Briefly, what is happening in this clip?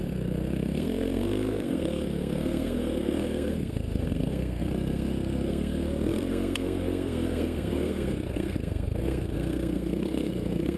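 KTM 530 XC-W dirt bike's single-cylinder four-stroke engine running under load on a rocky trail climb, its revs rising and falling again and again as the throttle is worked.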